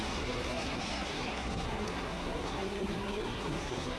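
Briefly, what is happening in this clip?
Steady background hum and hiss with a few faint distant tones, and no distinct event standing out.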